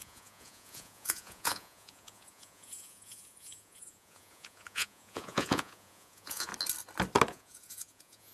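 Small metal and glass headlamp parts being handled on a table as an LED headlight bulb is fitted into a headlamp: scattered clinks and knocks, the loudest about five and a half and seven seconds in.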